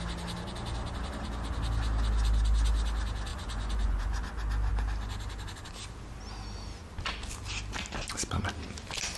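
Drawing on paper close to the microphone. Through the first half there is scratching and rubbing with a low rumble that swells and fades, and in the second half a series of light, sharp taps and clicks.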